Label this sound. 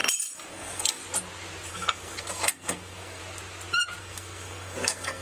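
metal tools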